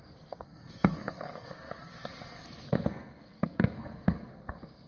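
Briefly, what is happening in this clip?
Aerial fireworks shells bursting.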